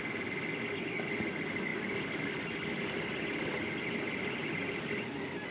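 Delta Rostock 3D printer running a high-speed print: its motors make a steady high tone over a dense, busy lower buzz as the print head moves rapidly.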